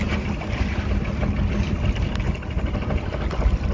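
Small fishing boat's engine running steadily at low revs, a low rumble with a steady hum for the first couple of seconds, along with buffeting on the microphone.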